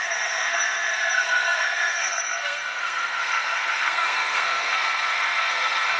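ESU LokSound sound decoder in an HO-scale DB class 218 diesel locomotive model (ESU Engineering Edition) playing its diesel engine running sound through the model's small speaker: a steady, thin, hissing drone with no bass and a few steady tones. A high whistle in it stops about two seconds in.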